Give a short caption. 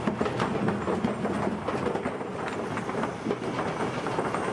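Factory machinery running loud, with a steady, dense metallic rattle.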